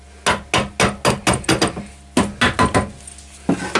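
A wooden lathe riser block tapped repeatedly by hand, with sharp knocks in quick runs: about eight, a short pause, five more, then one near the end.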